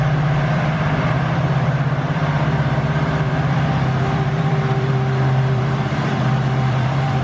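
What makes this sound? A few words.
diesel locomotive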